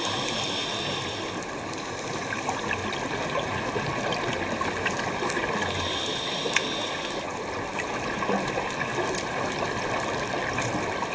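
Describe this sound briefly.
Underwater sound of a scuba dive picked up through a GoPro housing: a steady rush of water and bubbles.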